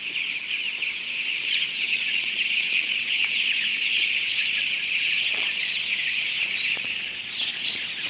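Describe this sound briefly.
A large flock of broiler chickens calling all at once: a dense, continuous high-pitched peeping and chirping from hundreds of birds.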